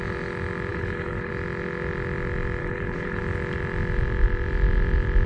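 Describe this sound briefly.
Wind buffeting the microphone in gusts, a low rumble that rises and falls, over a faint steady hum of several tones.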